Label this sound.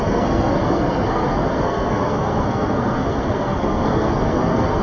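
noise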